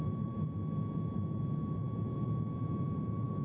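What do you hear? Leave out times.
Jet airliner's engines heard from inside the cabin: a loud, steady rumble of engine and air noise with a steady high whine on top.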